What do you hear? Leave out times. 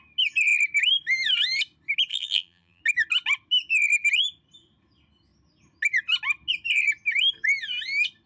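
Oriental magpie-robin (kacer) singing.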